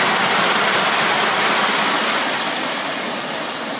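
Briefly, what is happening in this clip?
Gauge one live steam model of NSWGR locomotive 3237 and its coaches running past on the garden track.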